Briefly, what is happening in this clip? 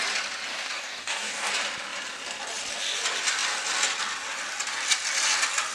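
Battery-operated plastic toy train engine running on its plastic track: a steady rattling clatter of the little motor and wheels, full of small clicks.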